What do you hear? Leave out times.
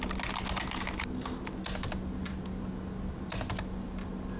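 Computer keyboard typing.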